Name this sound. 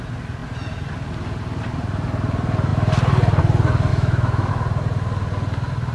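vehicle engine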